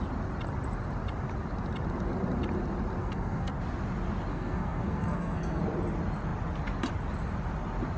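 Steady outdoor background rumble, the kind a distant road gives, with one sharp knock about seven seconds in.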